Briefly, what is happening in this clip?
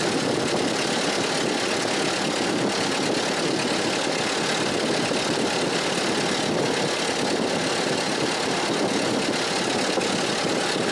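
Engine of a 1912 REO car running steadily on the move, with a fast, even chatter of firing under a constant rush of road and wind noise.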